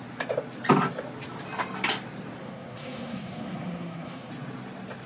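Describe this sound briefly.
Kitchen handling sounds: scattered knocks, clicks and clatters of containers and a cupboard being handled.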